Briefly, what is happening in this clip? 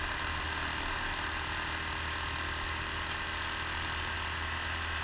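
Honda Super Cub C125's small air-cooled single-cylinder four-stroke engine running steadily at cruising speed, with wind and road noise from riding.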